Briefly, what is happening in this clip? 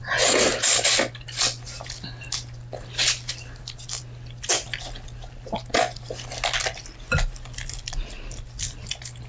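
A person eating a seafood boil close to the microphone.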